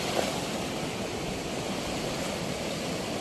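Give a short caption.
Steady rush of water pouring through a weir's sluice gate.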